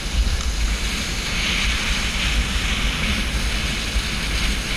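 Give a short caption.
Skis hissing and scraping through wet, heavy spring slush on a downhill run, with wind buffeting the microphone as a low rumble underneath.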